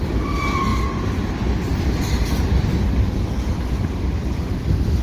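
Freight train of covered hopper cars rolling past: a steady low rumble of steel wheels on the rails, with a brief high squeal about half a second in.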